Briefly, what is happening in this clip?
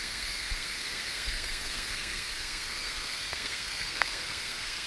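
Steady outdoor hiss.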